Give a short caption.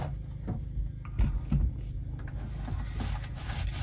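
Paint roller rolling fresh paint onto an RV's wall and ceiling panels.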